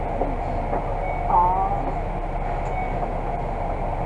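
Volvo Super Olympian double-decker bus standing at a stop with its engine idling: a steady low drone. A short wavering higher tone comes about one and a half seconds in.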